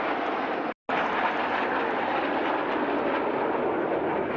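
Jet engine noise from a formation of BAE Hawk T1 jets flying past: a steady loud rushing roar, with a sudden brief gap about a second in.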